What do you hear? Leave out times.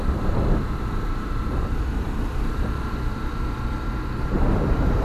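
Honda CB Twister 250's single-cylinder four-stroke engine running steadily as the motorcycle cruises at about 40 km/h.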